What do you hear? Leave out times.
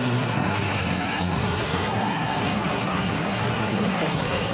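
Pro stock diesel pickup pulling a sled.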